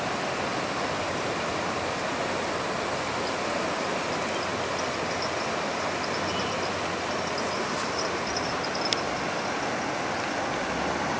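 Steady rush of a fast-flowing river, with one short click about three quarters of the way through.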